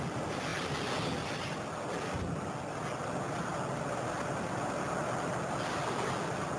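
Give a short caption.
Liebherr material handler running, its diesel engine and hydraulics making a steady rumbling noise as the orange-peel scrap grapple works, with wind on the microphone.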